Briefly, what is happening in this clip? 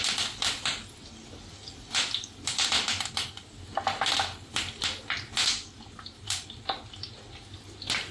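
Curry leaf sprigs spluttering in hot frying oil.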